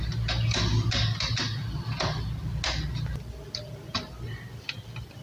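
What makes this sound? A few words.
wire handling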